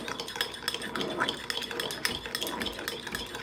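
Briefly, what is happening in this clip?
A stained-clay spoon stirring cocoa powder into hot water in a narrow ceramic mug, with a steady run of light clinks and scrapes against the mug wall as the powder is mixed in.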